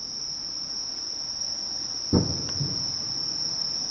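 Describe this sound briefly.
Night insects trilling steadily on one high pitch. Over them come two dull, distant firework booms with a short echo.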